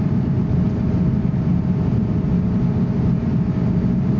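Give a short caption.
Cabin noise of an Airbus A350-900 taxiing: a steady low rumble of its Rolls-Royce Trent XWB engines at taxi power and the rolling airframe, with a faint whine held at one pitch.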